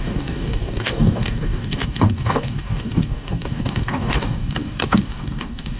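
Metal serving spoon scraping and knocking against a metal pot and steel plates as thick dhido is served out, with sharp, irregular clinks every second or so.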